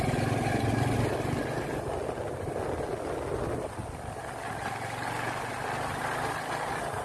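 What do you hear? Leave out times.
Motorcycle engine running while riding.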